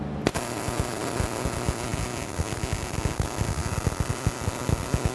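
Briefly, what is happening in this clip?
MIG welding mild steel.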